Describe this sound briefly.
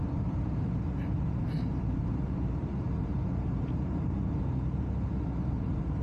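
Steady low rumble of a car driving along a suburban road: tyre and wind noise picked up by a camera mounted outside on the car's roof.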